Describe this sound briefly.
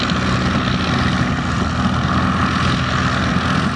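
Light propeller aircraft on a grass airfield, de Havilland Chipmunk trainers and a vintage biplane, their piston engines running in a steady drone.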